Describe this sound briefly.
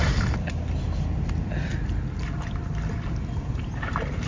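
Water splashing and sloshing as a plastic bucket is dipped into a shallow muddy pond and emptied out, bailing the pond.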